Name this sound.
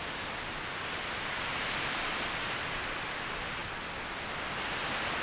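rushing noise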